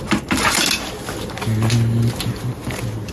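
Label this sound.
handling clatter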